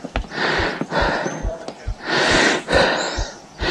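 A person breathing hard after riding, in and out about once a second, with quick soft low thuds underneath.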